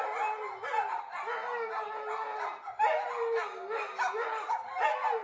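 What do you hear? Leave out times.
A group of small dogs howling together, several long howls overlapping at different pitches that rise and fall.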